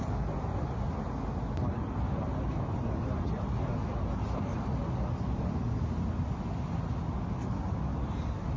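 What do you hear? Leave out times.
Outdoor street ambience: a steady traffic rumble with people's voices in the background, and a few brief clicks.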